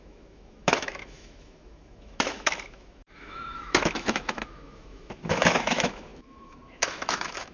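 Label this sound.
shopping basket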